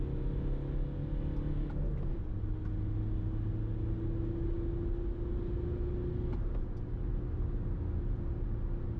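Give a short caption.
Volkswagen Caddy 2.0 TDI four-cylinder turbodiesel under full acceleration, heard from inside the cabin.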